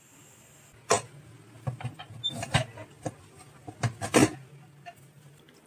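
A string of sharp clinks and knocks of stainless-steel cookware being handled, such as a pressure cooker lid and a strainer, starting about a second in and loudest near the middle, over a faint low hum.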